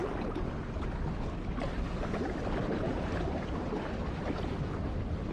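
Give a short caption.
Small waves washing and splashing against the jetty's boulders, with wind buffeting the microphone in a steady low rumble.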